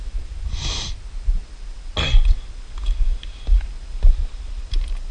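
Wind buffeting a body-worn action camera's microphone as a low, uneven rumble, with a breath-like rush of air near the middle and a few small clicks and scrapes as hands grip the rock while scrambling.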